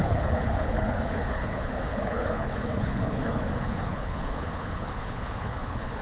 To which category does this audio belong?
Soundscapes > Nature